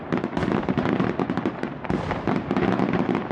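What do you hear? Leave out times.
Daytime fireworks display: a continuous barrage of aerial shells going off, dense rapid bangs and crackling with no pause.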